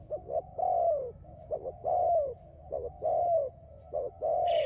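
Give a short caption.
Spotted dove cooing over and over, in phrases of low arched coos.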